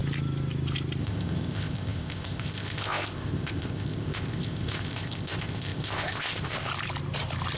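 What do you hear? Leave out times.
Hoe chopping and scooping into wet mud, with irregular knocks and squelching, sloshing splashes. A steady low hum runs underneath.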